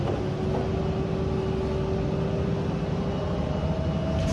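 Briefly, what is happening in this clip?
City transit bus running, its engine and drivetrain rumbling steadily.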